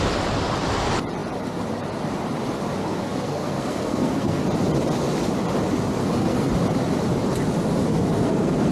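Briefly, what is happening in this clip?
Ocean surf washing against a rock ledge, with wind noise on the microphone.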